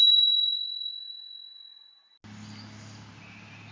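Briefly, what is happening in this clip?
Thumb-lever bicycle bells being rung.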